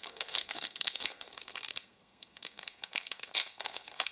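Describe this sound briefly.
Foil wrapper of a Pokémon TCG booster pack crinkling in the hands as it is handled and torn open.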